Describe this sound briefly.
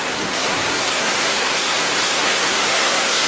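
Creek whitewater cascading steeply over bedrock ledges: a steady, even rush of falling water.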